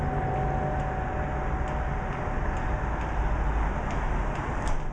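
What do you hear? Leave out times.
A car engine running at low speed, with a steady low rumble that echoes off the concrete of a covered car park.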